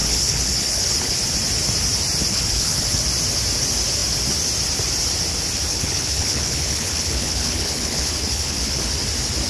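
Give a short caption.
Steady, high-pitched chorus of insects chirring without a break, with a faint low rumble underneath.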